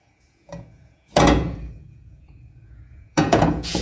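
Metal spoon knocking and scraping against a steel frying pan while pushing melting desi ghee around: a few sharp clinks, the loudest about one and a half seconds in, and a quick cluster with a scrape near the end.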